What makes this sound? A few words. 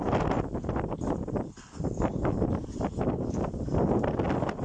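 wind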